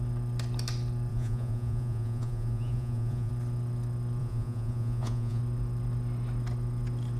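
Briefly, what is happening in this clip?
Steady low electrical hum with a few scattered light clicks and knocks.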